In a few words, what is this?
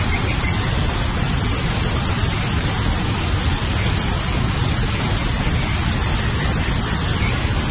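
insects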